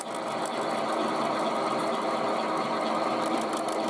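Milling machine running, its end mill cutting through the thin metal of a tin can under hand feed: a steady machining noise with fast high clicks from the cutter.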